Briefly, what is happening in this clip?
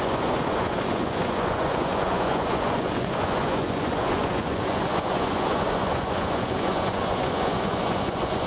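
Onboard sound of a Bixler 2 RC foam plane in flight.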